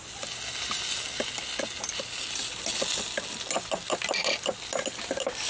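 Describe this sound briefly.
Metal spoon clinking and scraping against ceramic and glass bowls while scooping grilled egg and sauce.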